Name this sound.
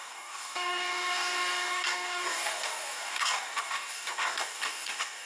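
metal rings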